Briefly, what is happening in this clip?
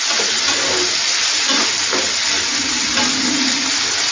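Chopped tomatoes and onions sizzling in oil in a nonstick frying pan while a spatula stirs them.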